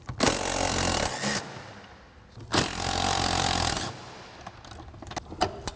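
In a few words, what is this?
impact wrench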